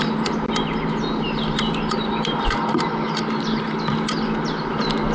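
European starling at a wooden bird feeder: scattered sharp ticks and taps as it lands and perches on the edge of the opening, with faint bird chirps and a steady low hum behind.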